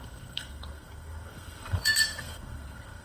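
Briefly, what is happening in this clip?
A metal spoon clinks against a glass bowl several times, each clink short with a brief ring.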